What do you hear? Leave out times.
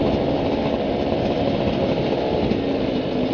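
Small motorbike engine running at a steady, even pitch under way.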